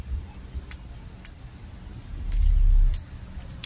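Handling noise from a phone: about six sharp, scattered clicks and a brief low rumble about two and a half seconds in as the phone is moved in close.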